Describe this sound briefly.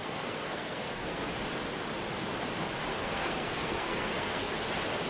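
Ocean waves breaking on a rocky shore.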